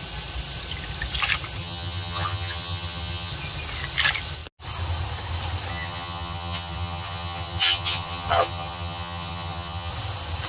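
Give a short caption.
Steady high-pitched insect drone, with scattered faint clicks and small splashes of hands working in shallow water.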